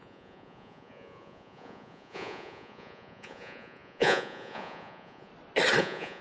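Recorded cat calls played by an interactive wild-cat touchscreen exhibit: a softer harsh call a little before the middle, then two loud, harsh, sudden calls about a second and a half apart.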